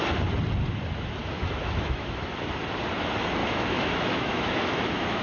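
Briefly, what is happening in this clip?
Fast-flowing muddy floodwater rushing steadily.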